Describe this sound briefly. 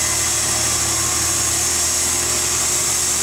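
An engine runs with a low hum.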